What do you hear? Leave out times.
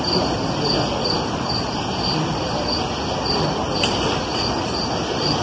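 Crickets chirping in a steady, evenly repeating pulse on a quiet summer night.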